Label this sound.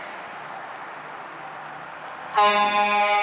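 truck horn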